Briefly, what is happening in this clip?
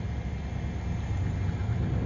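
Cars' engines rumbling low as they idle and roll off one after another.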